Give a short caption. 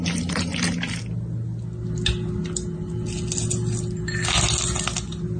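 Kitchen handling sounds as ingredients go into a ceramic mixing bowl: a few rustling, scraping bursts and a sharp tap.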